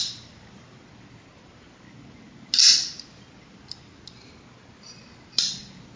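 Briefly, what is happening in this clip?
Tactile Knife Co. Archer flipper knife being flicked open and snapped shut in the hand.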